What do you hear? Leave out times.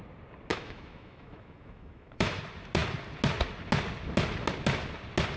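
Daytime aerial fireworks shells bursting overhead.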